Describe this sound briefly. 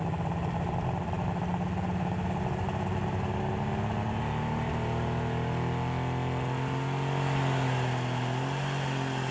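Unlimited super stock pulling tractor's engine running flat out under load down the track.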